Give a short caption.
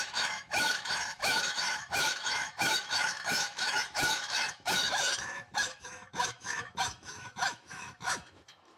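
Hacksaw with a brand-new Lenox blade cutting through a metal plate held in a bench vise.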